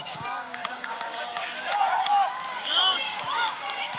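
Overlapping shouts and calls of players and spectators across an open soccer field during play: many short, rising-and-falling voices at different distances, loudest about two and three seconds in.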